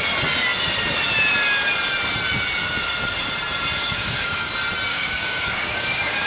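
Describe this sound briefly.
Harrier II jump jet's Pegasus vectored-thrust turbofan running at hover power, a loud steady jet roar heavy in hiss.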